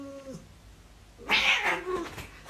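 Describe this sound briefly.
Domestic cat yowling.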